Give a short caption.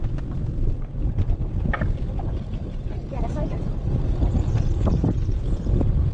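Wind buffeting the microphone of a camera riding on a moving bicycle.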